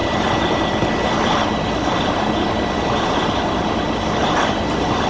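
Freightliner Cascadia's Detroit DD-series diesel engine idling steadily at about 600 rpm, heard from inside the cab. It is the engine's first run after a rebuild for damaged main and rod bearings, with the oil pressure coming up.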